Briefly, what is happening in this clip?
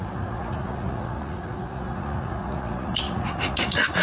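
A dog mouthing and licking a cat's head.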